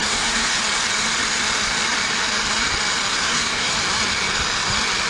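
A zipline ride: the trolley's pulleys running fast along the steel cable, with rushing air, as a steady, even hiss and whir. It starts and stops abruptly.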